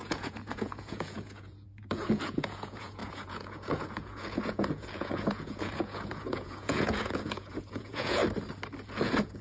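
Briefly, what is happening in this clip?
Hands handling a cardboard gift box and its fabric ribbon: irregular rustling, scraping and soft taps as the ribbon is untied and slid off and the lid is worked open.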